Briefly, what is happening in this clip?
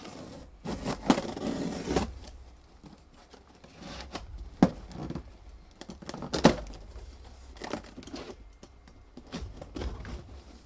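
Plastic packing straps on a long cardboard shipping box being cut, with a few sharp snaps and clicks, and cardboard scraping and rustling as the box's flaps are pulled open.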